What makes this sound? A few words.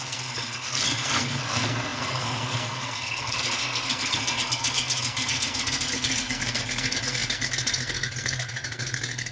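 car engine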